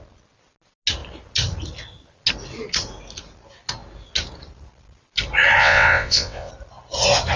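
A person eating stir-fried rice vermicelli with chopsticks: a few scattered quiet clicks as she chews, then a slurp of noodles about five seconds in and a shorter one near the end.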